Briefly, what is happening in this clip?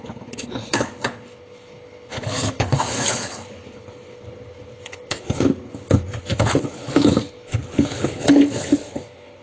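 Large stainless-steel pots and plastic containers being shifted and knocked together.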